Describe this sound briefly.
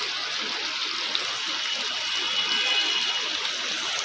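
Sweet and sour masala chicken in its tomato gravy simmering in a pan, with a steady bubbling and sizzling.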